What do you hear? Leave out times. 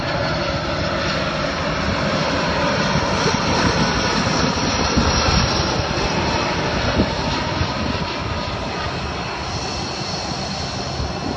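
Jet airliner on final approach.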